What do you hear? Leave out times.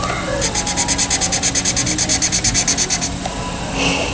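Felt-tip marker colouring in on paper with quick back-and-forth strokes, in two runs.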